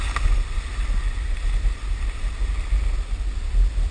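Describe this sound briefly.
Wind buffeting an action camera's microphone while it moves down a ski run, an uneven rumble with a faint hiss of sliding over snow.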